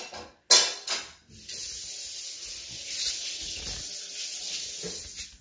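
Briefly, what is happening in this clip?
French bulldog gnawing on a wooden ruler: a run of short crunching bites and scrapes.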